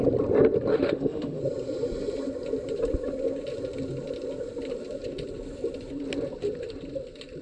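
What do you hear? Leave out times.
Muffled underwater sound, with a scuba diver's exhaled bubbles gurgling from the regulator in surges.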